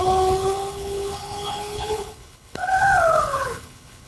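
A small child's voice chanting two long drawn-out notes: the first held steady for about two seconds with a slight rise, the second higher and sliding down. A single sharp tap falls between them.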